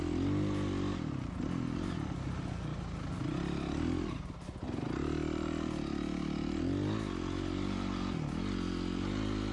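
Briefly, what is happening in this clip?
Dirt bike engine heard close up from the bike being ridden, revving up and down constantly as the throttle is opened and rolled off along a twisty woods trail, with a few brief drops as the throttle is shut.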